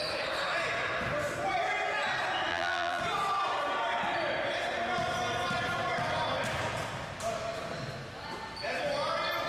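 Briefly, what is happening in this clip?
Basketball bouncing on a hardwood gym floor during play, with players' and spectators' shouts echoing in the gym.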